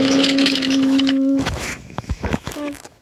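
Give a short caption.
A person holds a long, steady hummed note as a vocal train sound, over the rattle of wooden toy train cars rolling on wooden track.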